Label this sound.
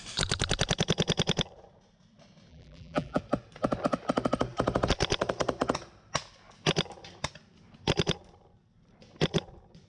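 paintball marker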